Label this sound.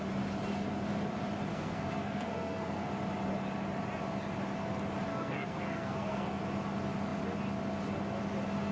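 fire truck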